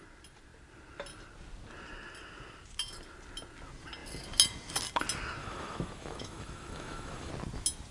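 Scattered light metallic clinks and ticks of a nut and metal ball chain knocking against the inside of a motorcycle handlebar tube as they are dropped and worked down through it, a few sharper clinks about halfway through.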